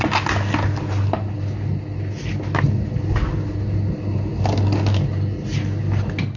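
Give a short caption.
CCP 650E creasing machine with a steady low hum, over which come irregular clicks and taps.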